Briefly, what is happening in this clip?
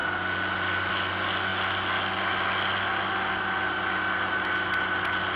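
Vintage farm tractor engine running steadily on the road, heard from on board, with road and wind noise.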